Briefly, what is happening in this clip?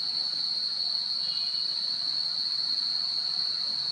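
Steady high-pitched insect drone, a continuous shrill tone over a hiss.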